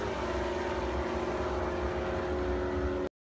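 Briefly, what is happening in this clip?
Classic Mustang fastback drag car's V8 running steady and loud at the starting line.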